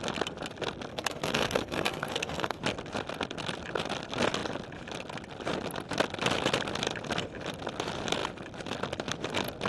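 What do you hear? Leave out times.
Specialized Stumpjumper mountain bike rolling over a dirt singletrack, heard through its frame: a continuous clatter of small knocks, ticks and rattles, with tyre noise on the dirt.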